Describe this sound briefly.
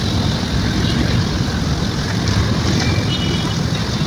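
Wind buffeting the microphone, a steady fluttering rumble over a faint hiss.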